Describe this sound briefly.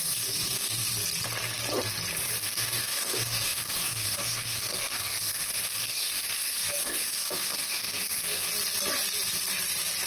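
Sliced onions sizzling in hot oil with whole spices in a pressure-cooker pot.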